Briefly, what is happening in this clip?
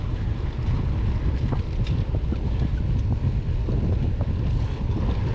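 Wind buffeting the microphone during a mountain-bike ride, a constant heavy rumble, with scattered small clicks and knocks from the bike rattling over the trail.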